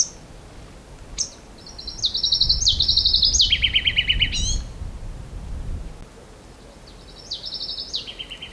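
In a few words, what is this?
songbird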